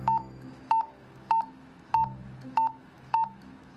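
Motorola RMU2080D two-way radio giving a short key beep with each press of its B button: seven evenly spaced beeps, about one every 0.6 s. Each beep steps the programmed frequency up by one value.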